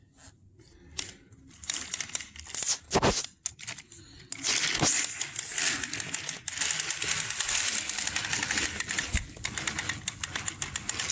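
Plastic toy train, a Henry engine pulling a truck, running along plastic toy track with a rapid clicking rattle. It starts about one and a half seconds in, grows denser and louder about four and a half seconds in, and stops just before the end.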